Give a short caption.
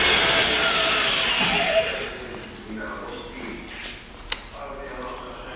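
Hunter OCL400 on-car brake lathe's drive motor running and spinning the hub adapter with its anti-chatter control switched on: a steady hum under a wavering whine.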